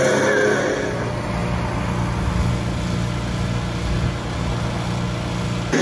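Steady low mechanical hum. About six seconds in, a sudden louder, fuller noise cuts in.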